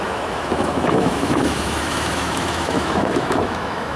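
Steady outdoor background noise with wind on the microphone, broken twice by short clusters of louder sounds, about a second in and about three seconds in.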